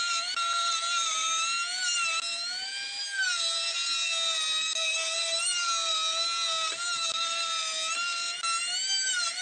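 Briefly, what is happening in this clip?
An angle grinder with a sanding disc runs steadily while sanding wooden slats.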